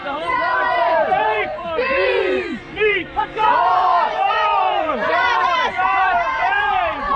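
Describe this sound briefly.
Many voices shouting at once: ultimate frisbee players on the sideline yelling calls to teammates on the field. The short calls rise and fall in pitch and overlap with no pause.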